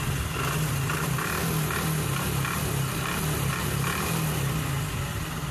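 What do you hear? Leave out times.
Hero Super Splendor's single-cylinder four-stroke engine starting and running with blips of the throttle, with a heavy hammer-like knocking throughout, a rumbling 'gadgad' rather than a light tick. The mechanic traces the knock to play in a loose crankshaft.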